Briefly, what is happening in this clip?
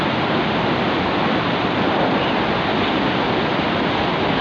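Steady, even rushing noise with no breaks.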